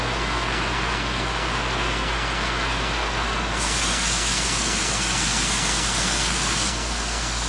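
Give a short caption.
Engines and a Brandt grain auger running steadily while a tandem truck unloads soybeans into a bin.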